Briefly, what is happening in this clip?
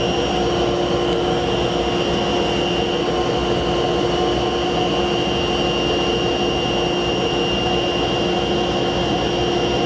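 Woodworking shop machinery running steadily: a jointer's motor hum.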